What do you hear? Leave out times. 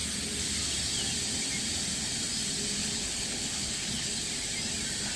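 Steady hiss of outdoor background noise, even throughout, with faint low murmurs beneath.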